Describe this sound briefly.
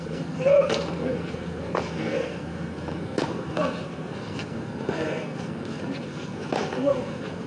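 Tennis ball struck back and forth by rackets in a baseline rally on a clay court.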